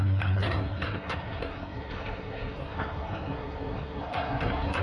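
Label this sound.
truck engine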